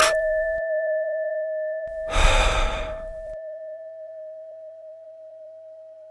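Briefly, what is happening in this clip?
A single struck chime rings out and slowly fades away.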